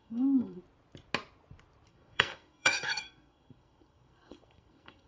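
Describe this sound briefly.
Metal cutlery clinking against a plate during a meal: a series of sharp clinks.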